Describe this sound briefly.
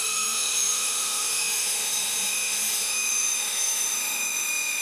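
AiResearch Garrett GTP70-9 turboshaft engine running with a loud high whine over a rumble.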